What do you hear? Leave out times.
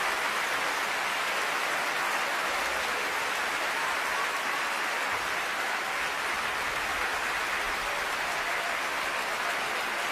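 Large concert-hall audience applauding steadily in a sustained ovation after an orchestral performance.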